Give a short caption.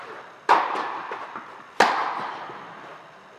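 Tennis rally in an echoing indoor hall: racket strokes and ball bounces.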